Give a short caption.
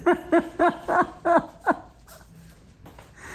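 A person laughing.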